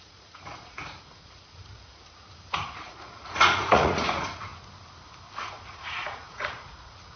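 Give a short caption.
Metal hand tools clicking and clinking as an adjustable wrench is worked on the bolts holding a stick edger's engine.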